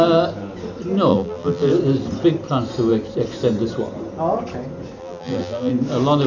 Saltholme Bird Sanctuary
A former industrial site converted into a bird sanctuary, Saltholme is surrounded by the landscape that inspired Ridley Scott's opening sequence of Blade Runner - active and disused chemical plants, ship breakers, and a nuclear power plant.